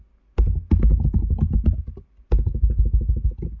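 Typing on a computer keyboard: a quick run of keystrokes, with a short pause about half a second in.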